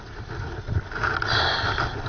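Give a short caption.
Wind rumbling on the microphone, with a few light knocks scattered through.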